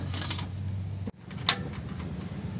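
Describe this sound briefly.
Portable butane gas stove being lit.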